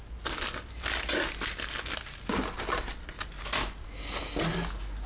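Clear plastic parts bags crinkling as they are handled and rummaged through, in short irregular rustles.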